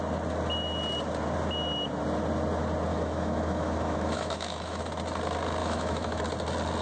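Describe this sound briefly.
Kubota SVL90-2 compact track loader's four-cylinder diesel running hard, with its Fecon forestry mulcher head chewing through brush.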